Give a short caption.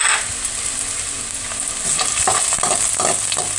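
Chopped onion and garlic sizzling in hot oil in a metal wok.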